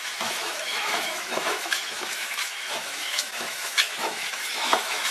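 A gloved hand squeezing and kneading damp white cornmeal dough in a bowl while dry cornmeal is poured in: irregular soft squishes and rustles with small scattered clicks.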